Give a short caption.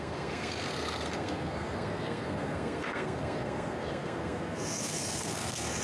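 A dog's breathy snorts and puffs over a steady background hiss.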